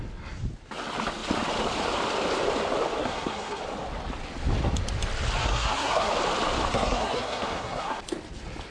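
Wind rushing and buffeting across the microphone while cycling, with a heavier low rumble of gusting about halfway through.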